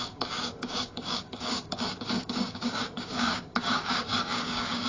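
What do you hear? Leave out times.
Cloth and a small brush rubbing over a carved wooden case, buffing the finish into the wood.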